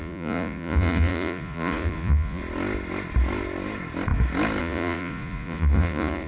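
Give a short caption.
Off-road motorcycle engine heard from on the bike while it is ridden over rough ground, revving up and down continuously, with frequent clattering knocks and thumps.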